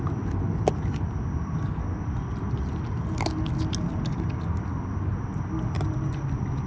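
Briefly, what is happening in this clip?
Raccoon eating dry pet food kibble from a bowl close to the microphone: scattered crunches and clicks.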